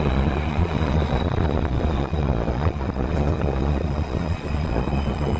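Modern electric tram passing close by, a steady low rumble of wheels on rail with a faint high whine.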